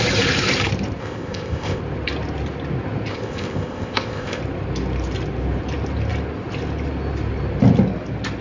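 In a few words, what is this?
water tap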